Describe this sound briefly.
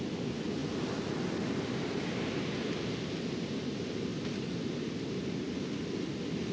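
Steady low rumble of surf breaking on the beach, mixed with wind on the microphone.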